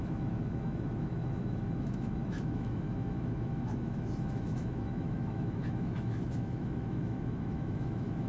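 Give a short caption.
Airbus A330-900neo cabin noise beside its Rolls-Royce Trent 7000 engine: a steady rumble with a low hum while taxiing.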